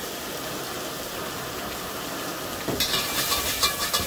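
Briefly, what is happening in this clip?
Pork frying in a smoking-hot wok over a gas jet wok burner.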